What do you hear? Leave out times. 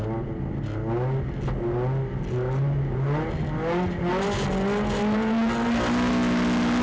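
Autocross race car engine, heard from inside the stripped cabin.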